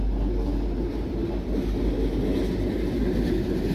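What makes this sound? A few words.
freight train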